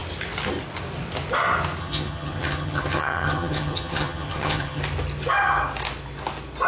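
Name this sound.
animal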